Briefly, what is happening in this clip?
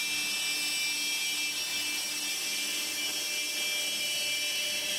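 Laguna Swift CNC router's spindle whining steadily as its bit cuts half-inch plywood.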